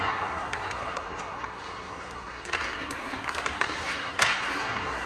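Hockey skate blades scraping the ice and pucks clacking off sticks: a sharp crack right at the start with a hiss of skates fading after it, then a few more knocks later, echoing in the rink.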